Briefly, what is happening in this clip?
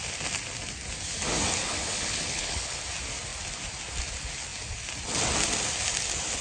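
Hot dogs sizzling on a wire grill basket over campfire coals, a steady hiss with the fire crackling now and then.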